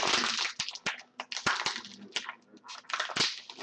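An empty disposable plastic water bottle being crushed and twisted by hand: loud crackling and crunching of the plastic, densest in the first second, then coming in irregular bursts of pops.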